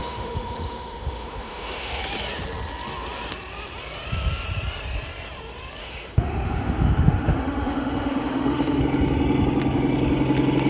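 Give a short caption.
Radio-controlled scale crawler trucks driving over rocks and dirt, their electric motors and gear trains whining.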